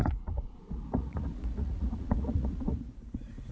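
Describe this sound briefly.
Irregular knocks and thumps on a kayak, over a low rumble of wind and water on the microphone.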